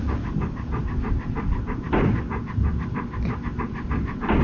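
Golden retriever panting close to the microphone, an even rhythm of about four breaths a second, with two louder swishes, one about two seconds in and one near the end.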